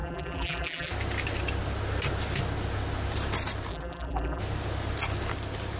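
Small plastic N-gauge 205 series model train cars being handled and set down on a table: scattered light clicks and short rustles over a steady low hum.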